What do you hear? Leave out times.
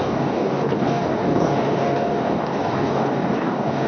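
Motorcycle cruising steadily on the road: engine and tyre noise under a constant rush of wind on the microphone, with a faint steady whine.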